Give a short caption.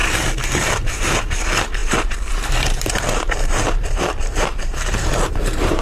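Frozen shaved ice crunching as it is bitten and chewed, a dense, continuous run of crackles.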